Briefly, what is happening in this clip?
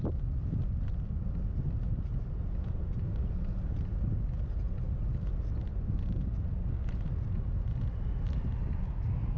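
Steady low wind rumble buffeting the microphone while on the move along a road, with scattered small clicks and rattles.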